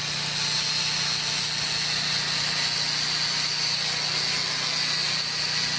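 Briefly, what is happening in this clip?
Pullman Ermator S26 HEPA dust extractor running with a steady motor hum as its floor nozzle picks up concrete debris.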